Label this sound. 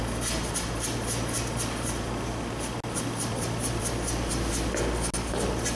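cue chalk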